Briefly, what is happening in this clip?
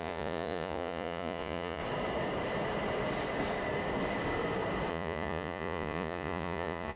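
Washington Metro railcars moving along the platform, a steady rumble of wheels on rail with a thin high squeal held over it. The train comes to a stand with its doors open.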